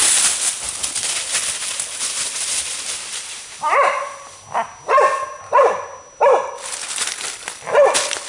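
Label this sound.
dog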